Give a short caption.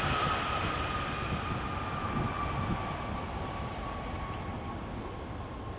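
Airbus A320 airliner's jet engines on the landing rollout: a roar with a slowly falling whine as the engines spool down, fading steadily as the aircraft moves away down the runway.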